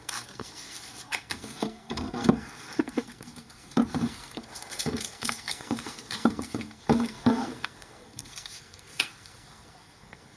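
Handling noise: irregular light taps, clicks and rubbing close to the microphone as a handheld phone is moved around a glass tank.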